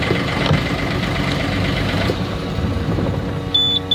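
A sailboat's inboard diesel engine idling steadily. Near the end the engine panel's alarm buzzer starts sounding in short, high, steady beeps as a hand works the panel to stop the engine.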